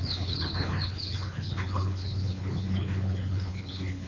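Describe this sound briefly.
A brood of young domestic chicks peeping continuously in quick, high chirps, over a steady low hum.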